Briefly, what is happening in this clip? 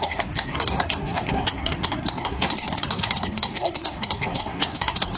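Glass stirring rod clinking and scraping rapidly against the inside of a glass beaker, steadily stirring licorice powder into distilled water to dissolve it.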